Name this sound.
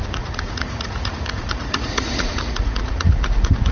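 laptop keyboard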